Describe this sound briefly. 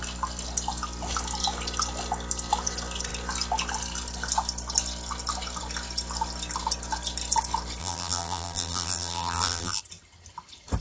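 Bosch single-serve pod brewer's pump humming steadily as hot water streams into a ceramic mug.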